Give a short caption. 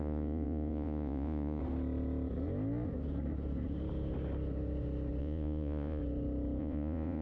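Indian FTR1200's 1203 cc V-twin pulling under medium throttle, its pitch climbing slowly as it gathers speed, with brief dips where it is shifted up through the gears using a clutchless quick shifter.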